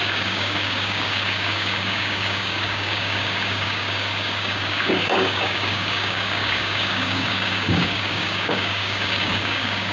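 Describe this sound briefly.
Chicken chop pieces shallow-frying in oil in a nonstick pan: a steady sizzle.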